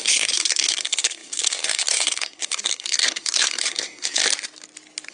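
Foil wrapper of a 2020 Donruss Optic football card pack crinkling as it is handled and torn open. The crackling is dense for most of the stretch and dies down near the end.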